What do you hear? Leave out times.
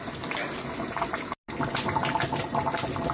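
Large pot of Edo black soup, with meat and fish in it, boiling hard: a steady bubbling full of small irregular pops.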